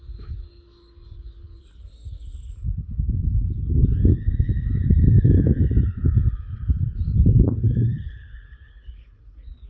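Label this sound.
electric motor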